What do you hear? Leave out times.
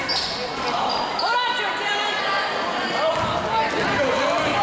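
A basketball bouncing on a hardwood gym floor during play, with players and spectators calling out, all echoing in the gym.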